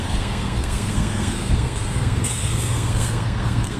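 Steady outdoor noise in a wet parking lot: a continuous rushing hiss over a low rumble, with no distinct events.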